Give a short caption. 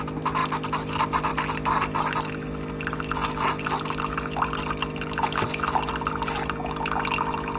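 Mr. Coffee single-serve K-cup brewer humming.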